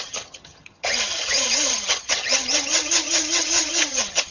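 Electric blade coffee grinder grinding beans, pulsed in short bursts whose motor whine rises and falls, then run for about two seconds with a wavering pitch as it is shaken to even out the grind. The beans and grounds rattle against the blades and lid. The motor stops shortly before the end.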